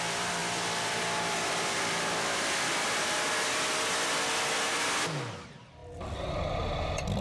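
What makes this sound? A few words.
pulling tractor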